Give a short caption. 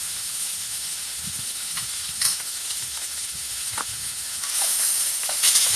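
Fish pieces frying in a stainless-steel pot with a steady sizzle, chopsticks and a spoon clinking against the pot as they are stirred.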